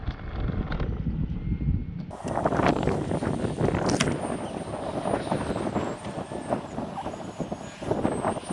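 Wind buffeting and rustling on the onboard camera's microphone as it lies in the grass, a steady crackle with many small clicks and no motor running.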